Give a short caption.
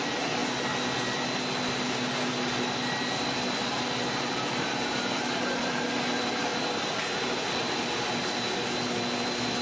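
Hot melt adhesive label coating and laminating machine running: a loud, steady mechanical noise with a constant low hum and a thin high whine.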